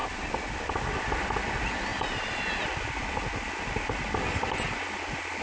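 Wind rushing over the camera's microphone during a tandem paraglider flight: a steady low rumble with scattered small clicks, and a brief high tone about one and a half seconds in.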